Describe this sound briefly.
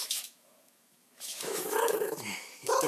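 Dog rubbing and rolling against a wooden floor, with quick scratchy scuffs of fur and claws.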